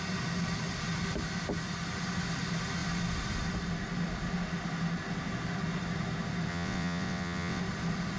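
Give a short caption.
Shop vacuum switched on and running steadily, pulling suction on the tractor's hydraulic fill opening to hold the fluid back during a hydraulic filter change.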